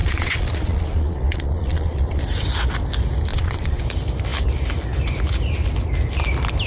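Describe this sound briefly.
Birds chirping over a steady low rumble, with scattered sharp clinks and knocks of camp cooking gear, a steel pot, spoon and small stove, as coffee is made.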